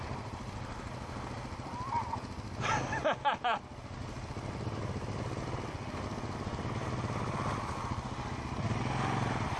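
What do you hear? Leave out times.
Dual-sport motorcycle engines running.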